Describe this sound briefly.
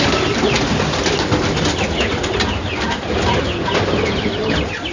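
Pigeons cooing and chickens and chicks calling in a coop, with wings flapping now and then.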